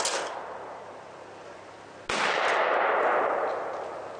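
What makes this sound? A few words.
shotgun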